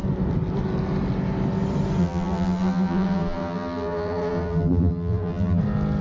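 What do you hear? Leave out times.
2019 Honda CBR650R's inline-four engine running through a Mivv GP Pro exhaust under way, its note rising and falling several times as the rider works the throttle and gears through bends, over steady wind rush.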